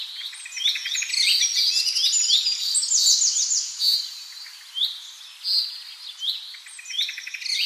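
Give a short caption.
Songbirds chirping and singing, several birds at once.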